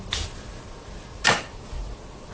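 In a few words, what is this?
desk handling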